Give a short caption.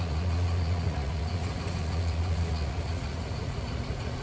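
An engine idling steadily with a low, even hum.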